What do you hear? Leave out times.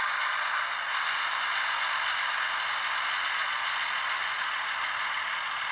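Recorded ALCO 251 turbocharged diesel prime mover sound from a TCS WOW DCC sound decoder, played through a model locomotive's small speaker as the throttle is opened.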